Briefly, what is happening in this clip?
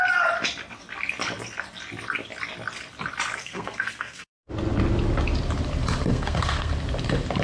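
Pieces of mackerel tuna frying in hot oil in a wok, crackling and spitting.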